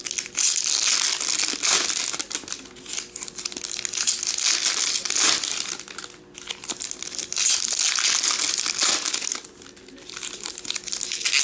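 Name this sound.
foil wrapper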